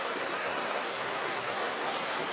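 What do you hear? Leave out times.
Steady rush of flowing water.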